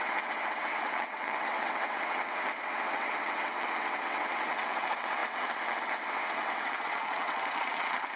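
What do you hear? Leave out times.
Farm tractor engine running steadily while it works a post-hole borer mounted on its forklift.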